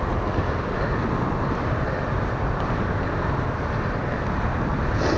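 Mountain bike riding over a grassy single-track trail: a steady, low rumble of the tyres and bike, with wind on the camera microphone.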